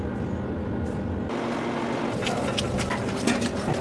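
Bakery work-room sound: a steady background hum, with light taps and clatter from about halfway through.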